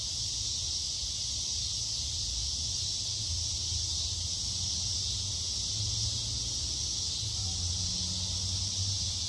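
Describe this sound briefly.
A dense chorus of summer insects making one steady, high-pitched drone that does not let up, with a faint low rumble underneath.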